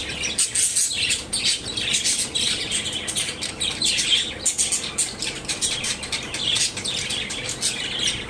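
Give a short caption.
Budgerigars chirping and chattering without a break, many quick high chirps overlapping.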